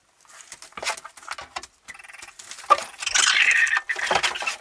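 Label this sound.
barn owl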